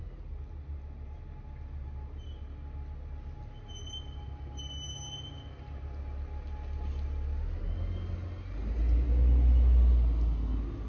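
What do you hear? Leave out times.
Street traffic.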